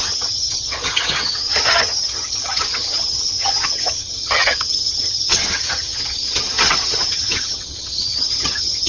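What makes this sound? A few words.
insect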